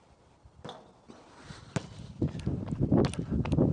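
A basketball shot hits the hoop with a single sharp clank about two seconds in. Footsteps on the hard court follow as the missed ball is chased, with the ball bouncing.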